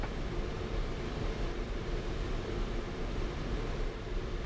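Steady rush of airflow past an ASK 13 glider's canopy, heard inside the cockpit in engineless gliding flight.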